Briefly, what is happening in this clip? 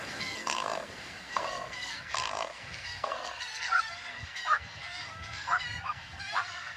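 A nesting colony of waterbirds calling.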